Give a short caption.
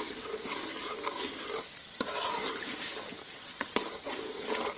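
Chicken masala sizzling in a steel pot while a metal spoon stirs it, clicking and scraping against the pot.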